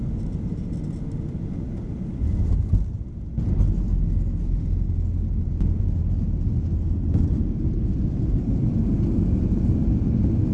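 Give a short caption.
Boeing 737-800 landing, heard from inside the cabin: steady engine and airflow noise.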